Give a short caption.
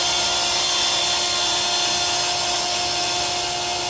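Table saw ripping a stopped cut into a Formica-faced cupboard-door panel, the blade running at steady speed.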